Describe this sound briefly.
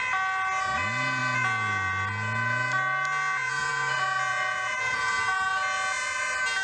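Several two-tone emergency sirens of Dutch police motorcycles and fire engines wailing at once, each alternating between a high and a low note and out of step with the others.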